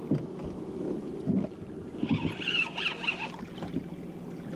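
A boat motor hums steadily while a spinning reel is cranked in bursts, about two seconds in and again near the end, as a hooked fish is played on a bent rod.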